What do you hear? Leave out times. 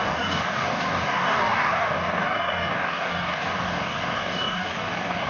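Airbus H225M Caracal military helicopter hovering low, its twin Turboméca Makila turboshafts and main rotor running steadily. The rotor beats rapidly under a steady high turbine whine.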